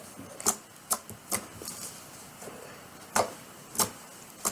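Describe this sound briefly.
Homemade glue slime being poked, pressed and pulled up off a wooden tabletop by fingers, giving irregular sharp sticky pops and clicks, sometimes several in quick succession.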